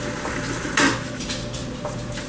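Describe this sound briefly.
Onkyo stereo tuner's front-panel buttons clicking as they are pressed, a few soft clicks over a faint steady hum.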